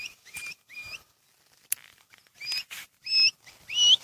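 Puppies whining in short, high squeals, about six of them, each rising and then holding briefly, the last two the loudest. A single sharp click comes about halfway through.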